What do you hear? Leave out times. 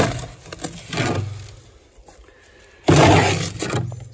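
Hand scoop digging into plaster sand in a wheelbarrow and tipping it into a bucket of wet mix.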